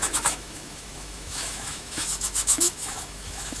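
Stiff paintbrush with little paint on it being pushed and dabbed over a miniature wooden plank floor: faint, quick scratchy bristle strokes on the wood, a short run at the start and another run around the middle.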